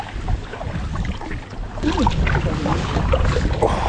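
Tandem kayak paddle strokes: blades dipping and water splashing and dripping off them, with a steady low rumble of wind on the microphone.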